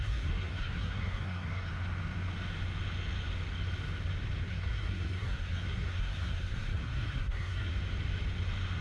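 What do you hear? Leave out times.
Motorboat engine running at a steady speed underway, with wind on the microphone.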